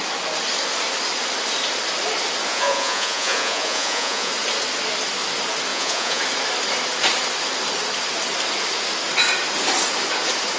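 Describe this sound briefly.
Tropical rain falling in a steady hiss, with a few short clicks and knocks scattered through it.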